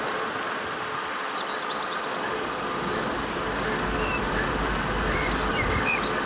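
BR 232 'Ludmilla' diesel locomotive's Kolomna V16 two-stroke diesel running just after start-up, a steady drone heard from across the yard, with a deeper rumble growing in about halfway through. A few short bird chirps are heard over it.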